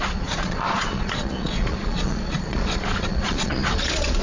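Hands rubbing and squeezing chopped bamboo shoot in a steel bowl of water, washing out its bitter sap: water sloshing with many small splashes and clicks of the pieces, busier near the end.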